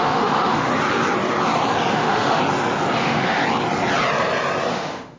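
Handheld torch running with a steady hiss of flame, fading out about four and a half seconds in.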